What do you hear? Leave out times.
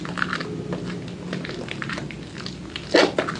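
Hands squeezing a lather-soaked sponge in thick soap foam: wet squelching and crackling of bubbles in irregular squeezes.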